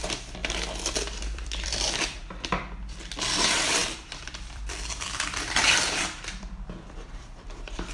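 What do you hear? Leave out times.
Brown kraft-paper parcel wrapping being handled and torn off a cardboard box.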